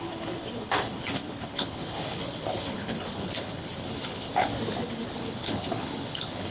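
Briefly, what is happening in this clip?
Close-up eating sounds of a man eating rice and curry by hand: wet mouth clicks, lip smacks and chewing, with the fingers squelching through the rice.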